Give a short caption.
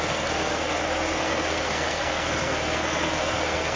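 An antique fire truck's engine running steadily at a constant speed while it drives its water pump, with a steady rushing noise over it.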